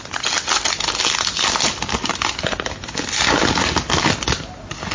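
Plastic wrapper of a 2020 Bowman Baseball card pack being torn open and crinkled in the hands, a dense crackling that peaks about three and a half seconds in and dies away near the end.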